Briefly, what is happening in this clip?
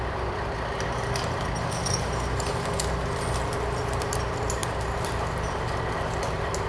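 Snow-removal trucks' diesel engines idling steadily in the garage: a low even running sound with a faint steady whine, with scattered light ticks over it.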